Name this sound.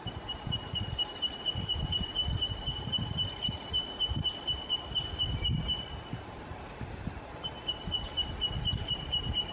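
wind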